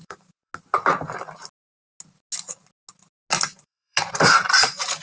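Hands handling and opening a cardboard trading-card hobby box: a few short taps, scrapes and rustles of cardboard and card packs, with brief pauses between them.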